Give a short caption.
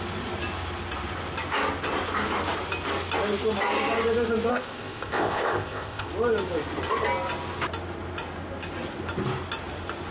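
A metal spatula scraping and stirring bheja (goat brain) masala gravy across a large flat iron tawa, the gravy sizzling as it fries.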